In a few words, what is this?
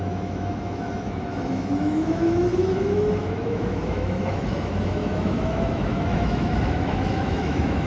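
electric train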